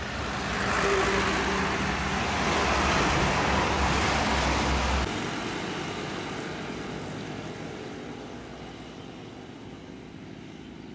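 Heavy diesel truck passing close by: its engine rumble and tyre noise build to a peak and cut off suddenly about five seconds in. Quieter road traffic follows and slowly fades.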